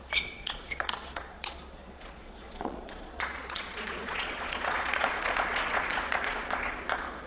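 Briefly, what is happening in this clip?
Table tennis rally.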